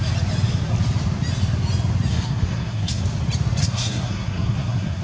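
Outdoor ambience: a steady low rumble, with a scatter of short, high chirps between about half a second and four seconds in.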